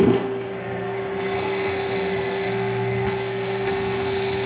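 Metal lathe engaged to turn a steel bushing: a sharp clunk about a fifth of a second in, then the spindle and three-jaw chuck run up and keep turning steadily over the motor's hum, brighter from about one and a half seconds in.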